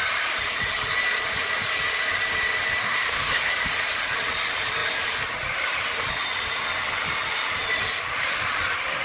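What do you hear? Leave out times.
An angle grinder with a foam-backed sanding disc runs steadily against a redwood vase spinning on a wood lathe: a high motor whine over a continuous hiss of abrasive on wood.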